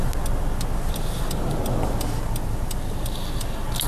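Car turn-signal indicator ticking steadily in even tick-tock pairs, a little under twice a second, over faint road rumble inside the moving car's cabin.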